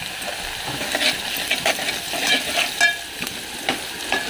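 Sliced onions frying in oil in a metal pot, with a steady sizzle. A metal spoon stirs them, scraping and clinking sharply against the pot several times, most often in the second half.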